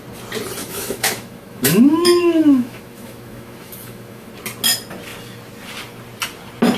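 Spoon and chopsticks clinking against bowls and dishes in a few separate clicks, the loudest near the end. About one and a half seconds in comes one short vocal call that rises and then falls in pitch.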